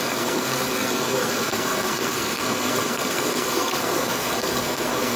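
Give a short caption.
Hand-held white bengal flare with titanium sparks burning.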